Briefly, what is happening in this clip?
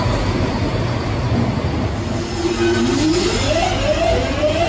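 Passenger multiple-unit train pulling out of a station platform.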